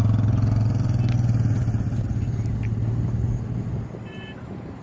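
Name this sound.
engine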